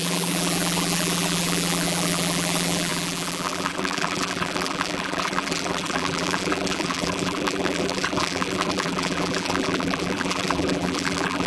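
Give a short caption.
1931 Baldwin Gleaner pull-type combine at work.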